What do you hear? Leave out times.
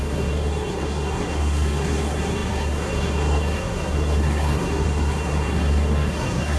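Car driving, a steady low engine and road rumble inside the cabin.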